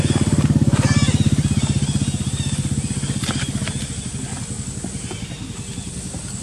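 A small engine running with a fast, even pulse, loudest about half a second in and then fading steadily away.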